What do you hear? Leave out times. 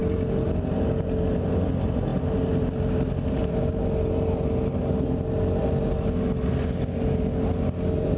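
Yamaha XJ6 inline-four motorcycle engine running steadily under way, with wind noise on the microphone.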